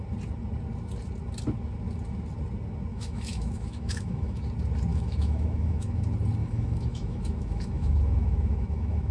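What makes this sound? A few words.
van interior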